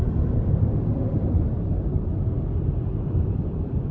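Steady low rumble of tyre and wind noise inside a moving car's cabin, driving through strong dust-storm wind.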